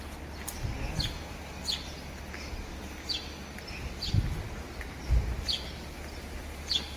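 A bird chirping over and over, short high downward notes about once a second. Under it runs a steady low rumble, with two dull low thumps about halfway through.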